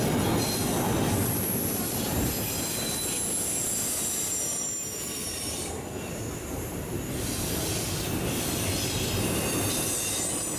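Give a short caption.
Double-stack intermodal container well cars rolling past at close range: a continuous rumble of steel wheels on rail, with high-pitched wheel squeals coming and going throughout.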